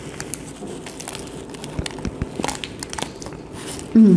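A person biting into and chewing a crumbly baked empada pastry held in its cup liner: scattered small crackles and crinkles of crust and liner. A short hummed "mm" about four seconds in.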